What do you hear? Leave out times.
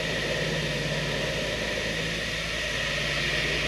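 B-25 Mitchell bomber's Wright R-2600 radial engines and propellers droning steadily in cruise, heard from inside the fuselage.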